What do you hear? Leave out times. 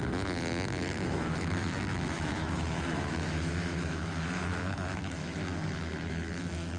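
A pack of four-stroke motocross bikes revving hard as they pass close by and race away, the engines rising and falling in pitch as the riders shift, the noise fading steadily as they pull off.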